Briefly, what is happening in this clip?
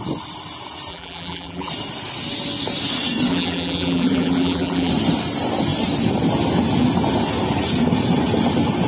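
Indian Railways WAP-7 electric locomotive and its passenger coaches passing close by at speed.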